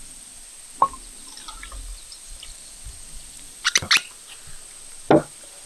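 Glass whisky bottle and its cork stopper being handled: a small click about half a second in, two sharp clicks about three and a half seconds in, then a heavier knock near the end as the bottle is set down on a wooden railing.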